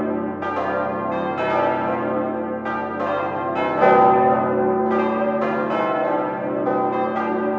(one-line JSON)
{"title": "Pl. Saint-Vaast, Armentières, France - Armantières - église St-Vaast - volée tutti", "date": "2020-07-01 10:00:00", "description": "Armentières (Nord)\ntutti volée des cloches de l'église St-Vaast", "latitude": "50.69", "longitude": "2.88", "altitude": "18", "timezone": "Europe/Paris"}